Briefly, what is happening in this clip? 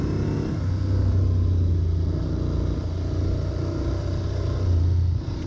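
Aprilia Tuareg 660's parallel-twin engine heard from the rider's seat while riding a dirt track, its revs rising and easing off several times as the throttle opens and closes.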